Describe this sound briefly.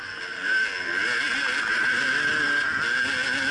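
2010 Husqvarna WR300 two-stroke enduro engine riding a bumpy dirt trail, its revs rising and falling through the corners, with a Suzuki RM250 two-stroke following close behind. Short knocks from the bike hitting bumps are mixed in.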